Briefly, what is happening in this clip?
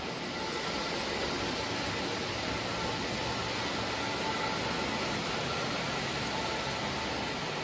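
Lionel O gauge model train running on three-rail tubular track: a steady rushing noise of the wheels and motor.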